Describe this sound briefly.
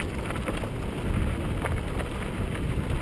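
Mountain bike descending a rocky gravel trail: tyres crunching over loose stones and the bike rattling, with wind rushing on the bike-mounted camera's microphone.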